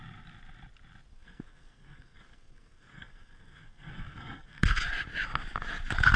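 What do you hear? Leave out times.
Handling noise from a body-worn action camera: a fainter rustling.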